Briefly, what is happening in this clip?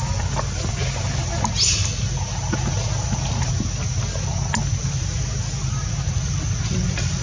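Steady high-pitched insect drone, one unbroken tone, over a low rumble.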